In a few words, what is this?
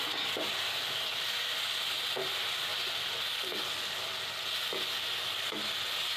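frying food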